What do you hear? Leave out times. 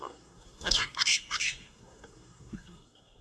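Birds calling around a fruit-laden bird table.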